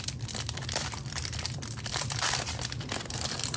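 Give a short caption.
Clear plastic wrapper on a stack of trading cards being torn and crinkled off by hand: a stream of sharp crackles.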